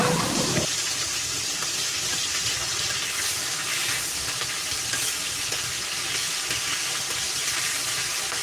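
Tiger prawns frying in hot oil in a metal kadai: a steady sizzle, with a few light taps and scrapes of a metal spatula turning them.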